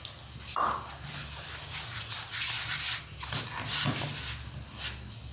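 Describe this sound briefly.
Hands rubbing and squeezing crumbly wheat flour dough in a steel bowl, still dry at this early stage of mixing in water little by little: a series of rustling strokes.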